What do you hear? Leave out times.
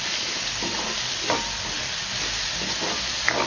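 Chopped onions, dried red chillies and curry leaves sizzling in sesame oil in a metal kadai while being tempered.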